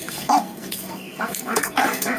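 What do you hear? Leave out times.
White-breasted waterhen giving a series of short, harsh calls, irregularly spaced.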